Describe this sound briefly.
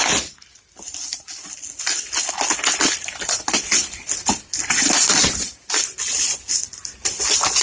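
Polythene wrapping on a cardboard parcel being slit with a utility knife and torn open, crinkling and ripping in short irregular bursts.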